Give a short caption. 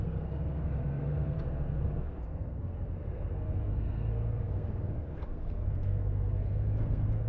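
Volvo FH truck's diesel engine running steadily while driving.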